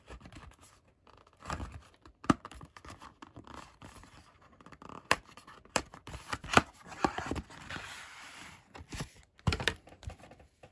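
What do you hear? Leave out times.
Hands handling packaging and paper manuals.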